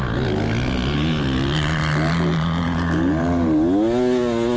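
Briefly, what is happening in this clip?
Dirt bike engine ridden hard on a motocross track.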